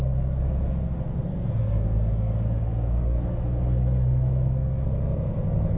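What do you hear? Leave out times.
Scania P410 truck's diesel engine running on the road with tyre and road noise, a deep steady drone whose pitch shifts a few times as engine speed changes.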